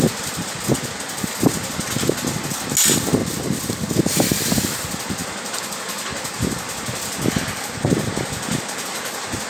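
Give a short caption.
Irregular rumbling and rustling noise of moving air buffeting the microphone.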